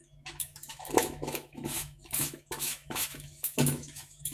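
A plastic spoon scooping turmeric powder from its container and shaking it onto raw chicken in a steel bowl: short irregular scrapes and taps, starting about half a second in.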